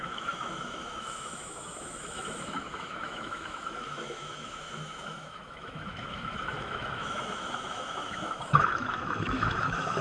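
Muffled underwater sound of scuba divers breathing through regulators, their exhaled bubbles gurgling over a steady hum. A louder burst of bubbling starts suddenly about eight and a half seconds in.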